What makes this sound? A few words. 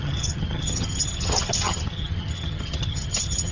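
insect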